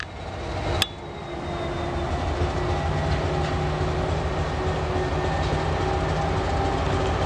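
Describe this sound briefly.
TGM6A diesel-hydraulic shunting locomotive's diesel engine running steadily as it approaches and passes, its hum rising slowly in pitch.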